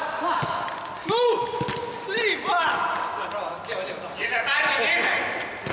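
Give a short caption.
Players' shouts and calls across a large indoor football hall, with several sharp thuds of a football being kicked.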